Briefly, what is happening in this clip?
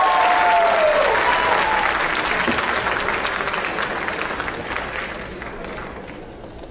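Audience applauding with whoops and cheers.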